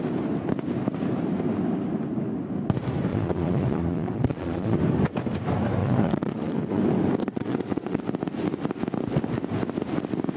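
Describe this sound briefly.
Fireworks display.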